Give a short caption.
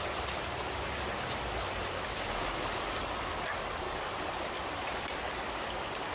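Steady rush of a shallow mountain stream flowing over rocks, with a few short, sharp clinks of a utensil against a frying pan.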